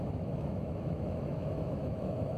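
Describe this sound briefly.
Steel-wheeled CAF AS 2014 electric metro train running through a tunnel, heard from inside the front car: a steady rumble of wheels on rail.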